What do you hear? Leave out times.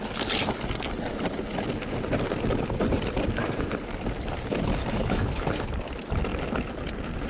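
Electric mountain bike ridden down a rough trail: wind buffets the microphone and the bike rattles and knocks over rocky ground.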